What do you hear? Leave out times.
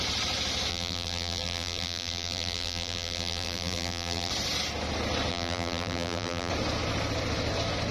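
Homemade table circular saw running and ripping a log lengthwise into boards: a steady low drone under a high cutting hiss that eases off and comes back several times as the log is pushed through the blade.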